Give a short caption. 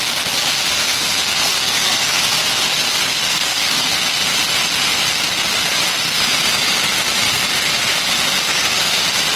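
Many long strings of red firecrackers going off at once: a loud, dense, unbroken crackle of bangs with no gaps.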